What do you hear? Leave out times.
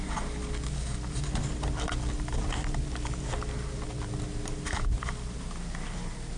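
Handling noise from a camera being carried: scattered clicks, knocks and rustling.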